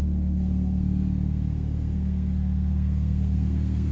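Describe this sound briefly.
Nissan SR20DET turbo four-cylinder in a Datsun 280Z being cold-started.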